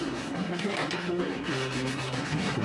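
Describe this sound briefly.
Sponge scrubbing a soapy metal stove door, heard as a series of rough swishing rubs.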